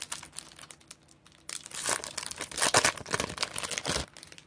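A 2018 Topps Series 1 baseball card pack's crinkly wrapper being torn open and pulled apart to get the cards out. Light rustling at first, then about two and a half seconds of dense, loud crinkling that stops shortly before the end.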